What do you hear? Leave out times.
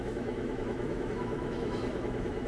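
Chocolate fountain's motor running with a steady hum, the chocolate circulating down its tiers.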